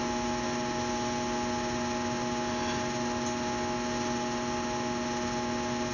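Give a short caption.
Steady electrical mains hum, an even buzz that holds unchanged.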